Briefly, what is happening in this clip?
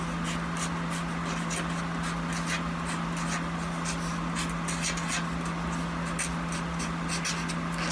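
Pen writing on paper: faint, irregular short scratches and taps, over a steady low hum.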